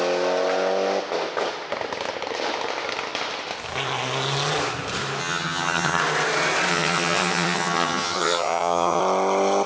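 Mitsubishi Lancer Evo IX's turbocharged four-cylinder engine at full throttle up a hill, the revs rising, falling with gear changes and lifts, and climbing again near the end. There are a few sharp cracks as the revs drop about a second in.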